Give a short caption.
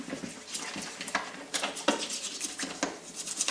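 Hard plastic toy parts being washed by hand in a ceramic sink of soapy water: water sloshing and splashing, with irregular clatters and knocks of plastic against plastic and the sink.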